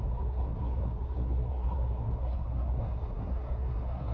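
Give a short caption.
Scania N250UD double-decker bus cruising at steady speed, heard from inside the driver's cab: a steady low drone from its five-cylinder diesel, with tyre and road noise and a faint steady whine.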